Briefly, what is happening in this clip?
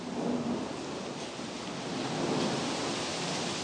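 Jet aircraft passing overhead: a rumble that builds steadily.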